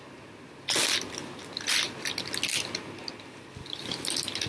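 A clear plastic packaging bag crinkling as a cotton baby romper is pulled from it and unfolded, in a few short bursts: the loudest about a second in, with a quick cluster of small crackles near the end.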